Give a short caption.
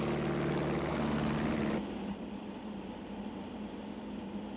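Several sharp clicks.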